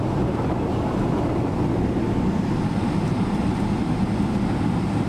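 Steady cabin noise of a Boeing 777-300ER taxiing, its GE90-115B engines running at low taxi thrust under an even rumble from the rolling airframe.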